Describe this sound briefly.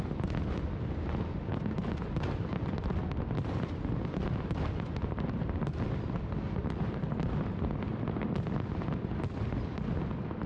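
A big fireworks display: many aerial shells bursting at once, making a continuous rumble of booms with frequent sharp cracks over it, never pausing.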